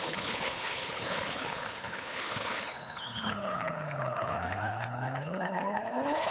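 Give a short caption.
BMW E36 drift car's engine revving up and down over and over as it slides through the course, with tyres squealing and skidding.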